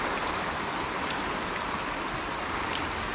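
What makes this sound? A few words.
ambient noise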